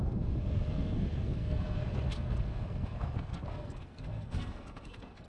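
Wind on the microphone and tyre and road rumble from a Toyota 4Runner driving up a dirt road with a hang glider on its roof rack, with scattered sharp clicks and rattles from about two seconds in. The rumble drops off over the last two seconds.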